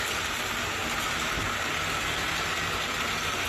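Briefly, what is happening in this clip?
HO-scale model train, an ACME Class 371 locomotive pulling a long rake of coaches on three-rail track, running with a faint steady rolling hiss of wheels and motor that grows slightly louder over the stretch.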